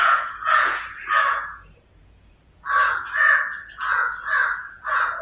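A crow cawing repeatedly: a run of about four harsh caws, a pause of about a second, then another run of about six caws.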